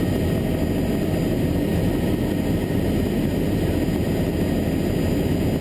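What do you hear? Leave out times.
Helicopter in steady cruise heard from inside the cockpit: a loud, even drone of engine and rotor.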